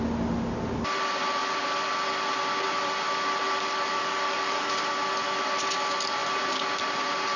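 A steady machine hum with several fixed tones that starts abruptly about a second in. Faint light clicks and taps come through it as the rubber caps are pressed onto the laptop's plastic base.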